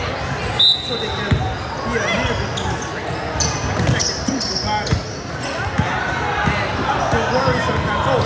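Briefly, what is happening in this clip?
Basketball dribbled on a hardwood gym floor, with voices all through the echoing hall.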